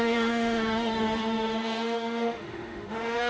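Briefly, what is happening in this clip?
Four 85cc speedway motorcycles starting a heat and racing.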